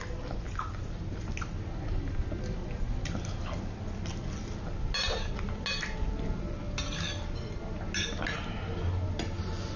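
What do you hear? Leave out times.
Metal spoon clinking and scraping against a ceramic plate of rice, repeated sharp clinks in two runs, with close-up chewing in between.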